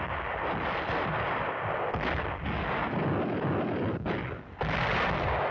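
Battle sound of artillery shell bursts and gunfire in a dense, continuous din with a few sharper cracks. It drops briefly just before four and a half seconds in, then a fresh loud burst comes.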